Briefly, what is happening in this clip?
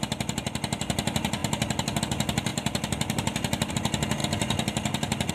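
Fishing boat's engine running steadily with a rapid, even pulse, heard from on deck.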